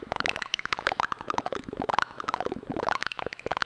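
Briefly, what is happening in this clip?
Continuous bubbling and gurgling, a dense run of short rising and falling pops like liquid bubbling.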